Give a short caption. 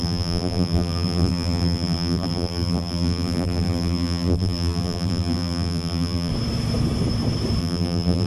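Fishing boat's engine running steadily on a low drone.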